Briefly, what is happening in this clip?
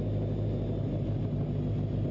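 Freshly built turbocharged Subaru flat-four running steadily with no revving, during its first runs on a base map.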